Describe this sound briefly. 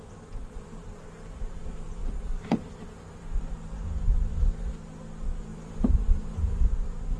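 Honeybees buzzing around an open nuc hive, a steady hum, as wooden frames are handled.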